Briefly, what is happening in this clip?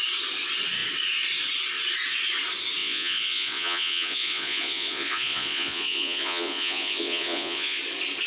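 Milk squirting in quick jets from a Holstein-Friesian cow's teats into a steel bucket during hand milking: a steady rushing sound.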